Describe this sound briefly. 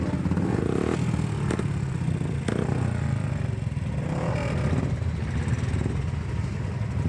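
Several motorcycle engines running loud and close, bikes pulling away one after another.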